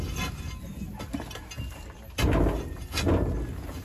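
Heavy thuds of a long bar driven into packed soil and broken concrete, with earth and rubble crumbling. One blow lands right at the start and two more come about two and three seconds in.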